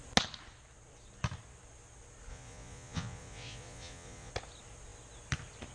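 Volleyball struck by hands in a rally: five sharp slaps roughly a second apart, the first (the serve) the loudest. A brief shout comes just before the end.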